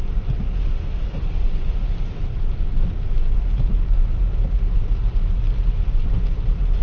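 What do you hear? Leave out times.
Steady low rumble of a Tesla electric car driving slowly in rain, heard from inside the cabin: road and tyre noise on a wet highway with no engine sound.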